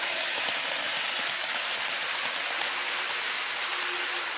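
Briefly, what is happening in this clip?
Model electric trains running on sectional track: a steady, dense clicking of small wheels over the rail joints, with a faint wavering motor tone underneath.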